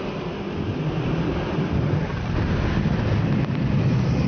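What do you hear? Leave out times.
Wind rushing over the microphone with motorcycle engine and road noise while riding in traffic.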